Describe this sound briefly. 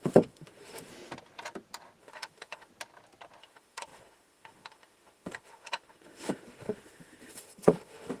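Irregular metallic clinks, taps and small knocks of a wrench and cable lugs on the battery-terminal bolts of 6-volt golf cart batteries as the cables are fastened down.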